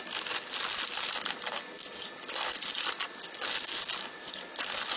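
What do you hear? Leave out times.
Packaging crinkling and rustling as it is handled, in irregular bursts with short pauses.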